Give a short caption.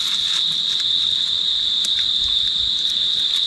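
Steady, high-pitched chorus of insects, held at one pitch throughout.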